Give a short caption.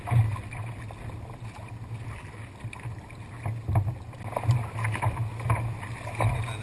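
Sea kayak paddling: paddle blades dipping and water splashing and slapping against the hull.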